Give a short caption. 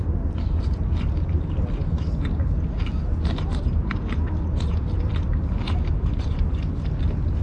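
Tabby kitten lapping water from a stainless steel bowl.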